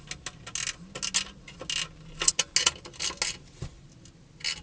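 Ratchet wrench clicking in short, irregular runs as screws are driven into the underside of a wooden tabletop.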